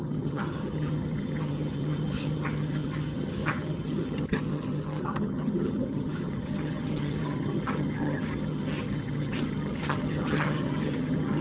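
Crickets chirping at night: a steady high trill pulsing in rapid, even beats over faint low background noise, with one sharp click about four seconds in.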